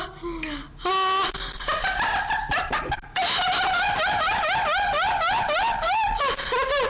WARNING: THIS AUDIO IS VERY LOUD.
“Perfect” laugh for horror games!